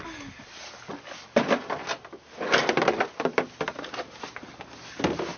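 Clatter and knocks of a house door being handled as people move through the doorway. The loudest knocks come about one and a half seconds in and around two and a half seconds in, with coat rustling between.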